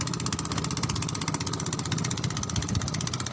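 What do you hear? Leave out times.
A motor running steadily with an even hum.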